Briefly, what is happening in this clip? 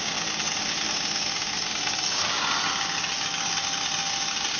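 High-frequency welded pipe mill running: a steady, loud mechanical noise with a hiss and a few constant tones.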